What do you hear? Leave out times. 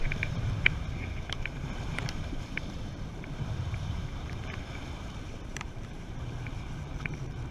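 Twin 150 hp outboard motors running with water churning and splashing around them at the stern.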